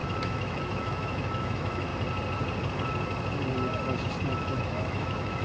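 Shantui SD22E crawler bulldozer's diesel engine running at a steady, loud rumble, with a steady high-pitched whine over it.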